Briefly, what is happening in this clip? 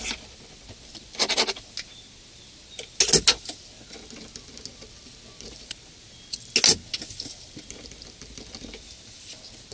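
Scattered light knocks and clicks, a dozen or so spread out with quiet between, as tools and a beech block are handled and set down on a wooden workbench during pencil layout.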